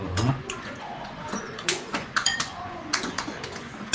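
Cutlery and dishes clinking and tapping at a meal: a run of short sharp clicks, one ringing clink about two seconds in, and a louder tap near the end.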